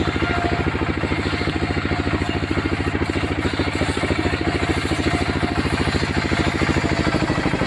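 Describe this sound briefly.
Engine-driven homemade circular sawmill running steadily while its blade rips through coconut-wood timber.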